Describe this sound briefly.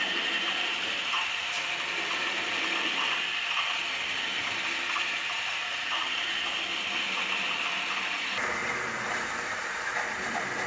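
Motor-driven pintograph (drawing machine) running: its two drive discs turning with a steady whir, and the jointed arm linkage ticking faintly and irregularly as the pen traces curves.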